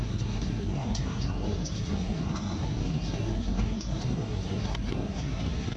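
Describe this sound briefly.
Interior noise of a moving Tze-Chiang express train heard from a passenger seat: a loud, steady low rumble with scattered light clicks.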